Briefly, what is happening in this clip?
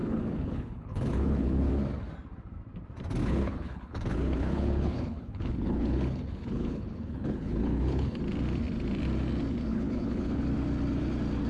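Yerf Dog 3203 go-kart engine running under way.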